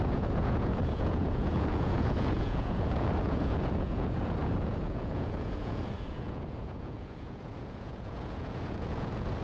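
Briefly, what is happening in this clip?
Wind buffeting the microphone on a moving Wmoto Gemma 125 scooter: a loud, steady rush with a heavy low end.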